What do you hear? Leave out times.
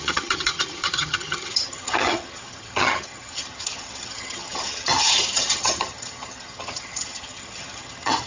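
Dried red chillies and curry leaves sizzling loudly in hot oil in a small kadai, stirred with a wooden spatula.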